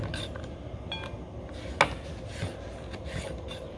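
Raw sweet potato being cut and pushed about on a wooden cutting board: rubbing and rasping strokes, with one sharp knock about one and a half seconds in.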